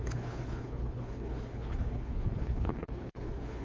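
Wind buffeting the microphone over a steady low hum and rumble. The sound cuts out twice very briefly a little after three seconds.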